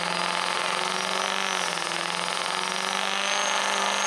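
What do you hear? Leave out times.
Diesel 4x4 pickup truck pulling a weight-transfer sled at full throttle, the engine running hard and steady.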